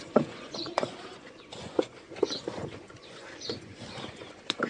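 A spoon scraping and knocking against an aluminium pot while it scoops a thick, sticky date halva mixture: irregular clinks and scrapes a few times a second.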